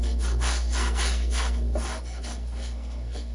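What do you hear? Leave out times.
Paintbrush stroking black acrylic paint thinly over a textured canvas.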